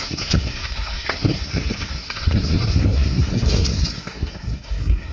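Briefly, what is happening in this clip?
Wind buffeting the microphone while riding a bicycle, with the rumble of tyres rolling over the trail and scattered rattles and clicks from the bike.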